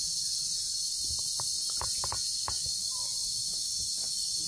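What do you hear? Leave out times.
Dense, steady high-pitched chorus of insects, with scattered light clicks and taps beneath it.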